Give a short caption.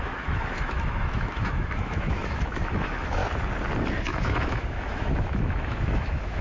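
Wind buffeting the microphone of a mountain biker's on-board camera during a downhill ride, over the noise of tyres rolling on a dirt trail. Frequent short clicks and knocks come from the bike rattling over bumps and stones.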